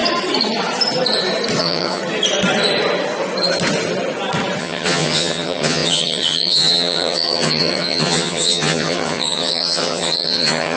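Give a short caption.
Indoor pickup basketball: a basketball bouncing on a hardwood court, with short high sneaker squeaks and indistinct shouts from players, all echoing in a large gym hall.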